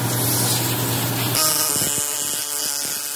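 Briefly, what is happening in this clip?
Angle grinder fitted with a wire wheel brush running against a steel part, scrubbing it clean: a steady high motor whine over a loud scratchy hiss of wire on metal, dropping out briefly a few times.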